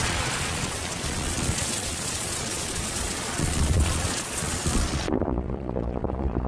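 Heavy rain pouring onto flooded ground, a dense steady hiss. Low rumbles come in about three and a half seconds in, and the sound turns duller and gustier. It drops out to silence briefly just before the end.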